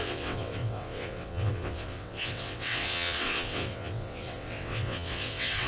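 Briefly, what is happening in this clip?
Foil trading-card pack wrappers crinkling and tearing as they are ripped open by hand, in irregular crackles.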